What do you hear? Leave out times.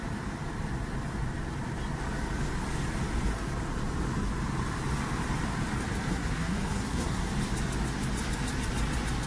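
A car driving in city traffic, heard from inside the cabin: a steady low rumble of engine and road noise.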